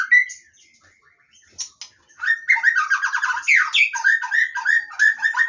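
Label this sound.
songbird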